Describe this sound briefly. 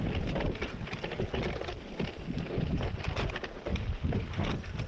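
Mountain bike descending a rough dirt singletrack: tyres crunching over dirt and stones, the bike rattling with many quick knocks and clicks, and wind buffeting the microphone.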